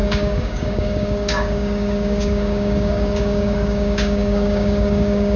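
Fire truck's aerial ladder machinery running with a steady pitched hum. Six sharp clicks come about once a second and stop about four seconds in.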